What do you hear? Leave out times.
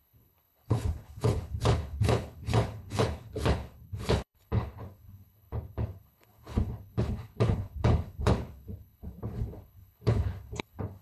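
A kitchen knife chopping zucchini and king oyster mushroom on a plastic cutting board: scattered single thunks.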